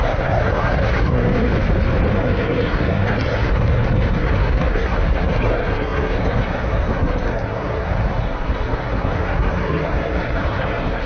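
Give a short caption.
Electric skateboard with direct-drive hub motors riding over pavement: steady wheel and road rumble with wind on the microphone, and a faint steady hum.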